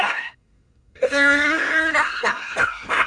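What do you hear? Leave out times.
A person laughing hard in long bouts of rapid "ha-ha-ha" pulses.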